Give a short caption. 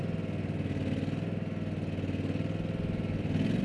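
Cub Cadet Ultima ZT1 zero-turn mower's engine running steadily.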